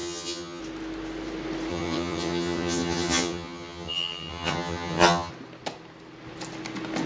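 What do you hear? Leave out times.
Large plastic supplement jar being handled and opened: its screw lid taken off and the jar knocked and tapped a few times.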